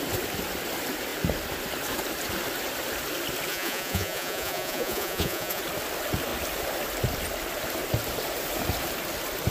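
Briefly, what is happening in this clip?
Creek water flowing steadily below.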